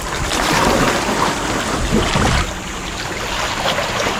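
Sea water splashing and sloshing around people in the shallows, with wind buffeting the microphone as a low rumble. There are a few louder splashes in the first half.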